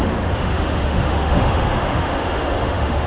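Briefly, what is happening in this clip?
City street traffic.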